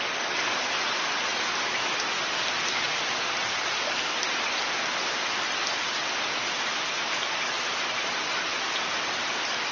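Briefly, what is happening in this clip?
Steady rain falling, an even hiss of drops.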